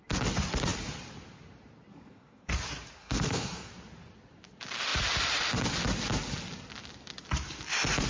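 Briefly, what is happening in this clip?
Aerial firework shells bursting in a show.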